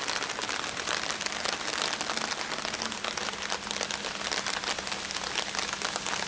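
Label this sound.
rain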